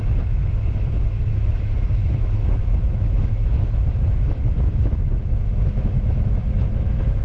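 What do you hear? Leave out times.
Motorcycle under way.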